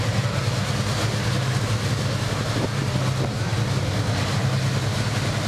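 Supercharged nitromethane drag-racing engine idling loudly and steadily during a pit warm-up, with no revs.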